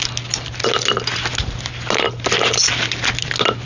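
18650 cells and their plastic spacers being pulled apart from a cracked-open laptop battery pack by gloved hands: irregular crackling, clicking and light clinking.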